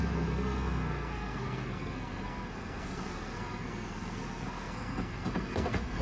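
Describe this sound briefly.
Wheel loader's diesel engine running and revving up and down as it works.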